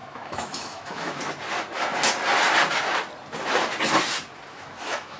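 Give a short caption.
Cardboard being handled in a big shipping box: the inner cardboard cover sheet scraped, slid and lifted out.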